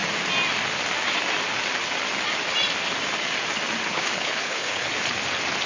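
Heavy rain falling steadily: a dense, even hiss of a downpour.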